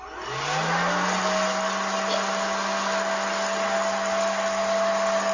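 Hot-air popcorn maker switched on with a click, its fan motor spinning up with a rising whine over about a second, then running steadily with a hum and a rush of blown air.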